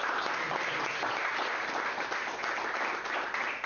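Audience applauding, the clapping starting suddenly and holding an even level throughout.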